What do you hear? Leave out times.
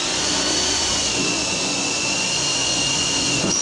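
PROMAKER 550 W hammer drill, in plain drilling mode at full speed, boring through a pine block with a wood bit. The electric motor runs up to a steady high whine.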